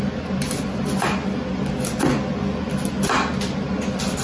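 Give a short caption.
Cleaver slicing a green onion stalk on a cutting board.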